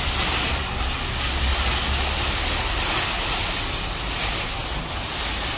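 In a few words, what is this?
plastic sheet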